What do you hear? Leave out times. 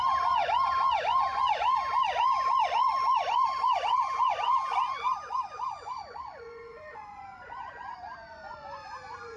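Fire truck sirens passing one after another.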